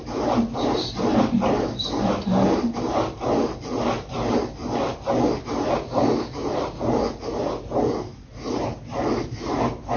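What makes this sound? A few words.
pencil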